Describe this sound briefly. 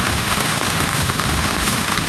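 Heavy rain pouring steadily onto the surface of a flooded pond, a dense, even patter with scattered sharper drop ticks.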